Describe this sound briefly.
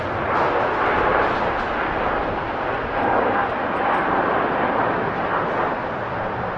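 Jet roar from a Boeing 777-300ER's GE90 turbofans at takeoff thrust as the airliner lifts off and climbs away.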